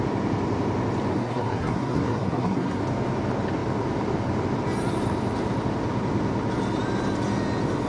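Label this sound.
vehicle interior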